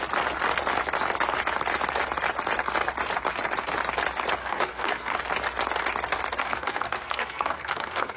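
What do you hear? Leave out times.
Crowd applauding, with dense, steady clapping from many hands.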